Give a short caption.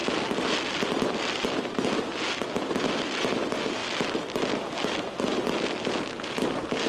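Aerial fireworks display.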